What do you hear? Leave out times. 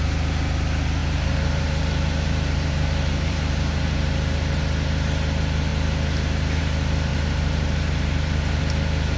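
SsangYong Actyon engine idling steadily, heard from inside the cabin.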